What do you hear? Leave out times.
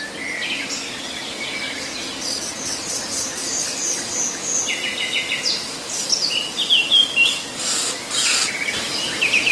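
Songbirds calling and singing: a busy, varied stream of short chirps, trills and whistles, with a few sharp clicks.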